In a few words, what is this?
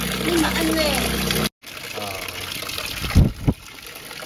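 running water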